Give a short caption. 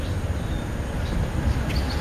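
A vehicle passes.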